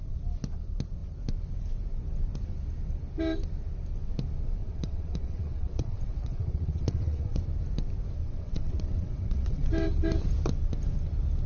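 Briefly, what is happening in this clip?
Street traffic with a steady, loud low rumble, broken by short vehicle horn toots.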